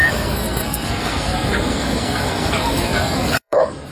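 A dog's high whine trailing off in the first half-second, then steady outdoor background noise. After a sudden break near the end comes a short bark.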